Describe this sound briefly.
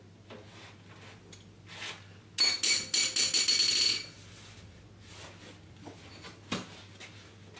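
Steel sheet-shelving panel being handled and bolted onto a lawn-mower chassis: scattered metal knocks and clanks.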